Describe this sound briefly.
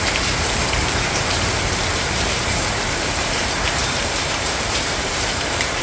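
Steady rain falling on a tiled patio and garden plants.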